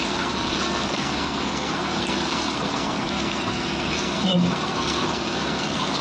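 Water flowing steadily out of a blue PVC drain pipe into a mesh strainer, carrying out the glue scraps and grease that had blocked the line. A faint steady hum runs underneath, with one short low sound about halfway.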